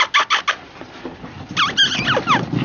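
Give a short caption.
Shetland sheepdog puppies making high-pitched yips, squeals and whines as they play-fight.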